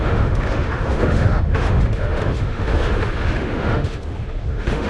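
Mountain bike riding down a dirt trail: a continuous clatter and rattle of the bike over rough ground, with a low rumble underneath and a sharp knock just before the end.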